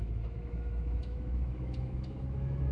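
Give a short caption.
GAZelle van heard from inside the cab while driving: a steady low engine and road rumble, with a faint engine note creeping slowly up in pitch, and occasional light clicks.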